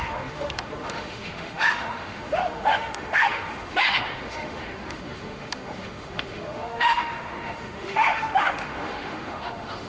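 A dog barking: about nine short, sharp barks in uneven groups, over a background murmur of voices.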